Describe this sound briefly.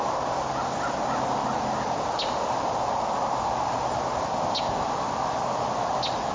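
Steady noise of a distant CSX freight train approaching.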